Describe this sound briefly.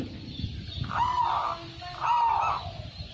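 Zebra dove (perkutut) cooing.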